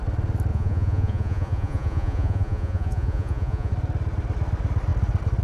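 Motorbike engine running steadily as it is ridden at low speed, a low, even rumble with road noise over it.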